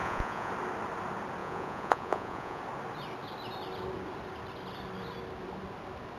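Croquet mallet striking a ball with a sharp clack about one and a half seconds in, followed a moment later by a lighter click, over a steady hiss with a few faint bird chirps.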